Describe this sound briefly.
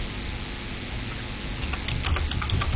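Computer keyboard typing: irregular key clicks in short runs.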